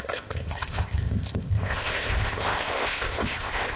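Water sloshing and mud squelching as a person wades along a shallow muddy ditch and gropes through the water by hand, over a low rumble.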